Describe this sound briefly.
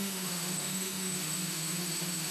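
Multirotor drone's electric motors and propellers humming steadily, picked up close by its onboard camera, with a thin high whine over the drone.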